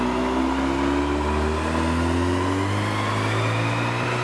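Volkswagen Golf R's turbocharged 2.0-litre four-cylinder pulling through a Remus valved cat-back exhaust with the valves closed. The revs climb slowly and steadily under load on a rolling road.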